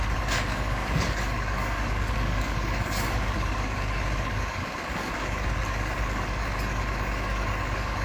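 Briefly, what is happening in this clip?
Heavy diesel truck engine idling steadily, with a few short hisses or clicks on top.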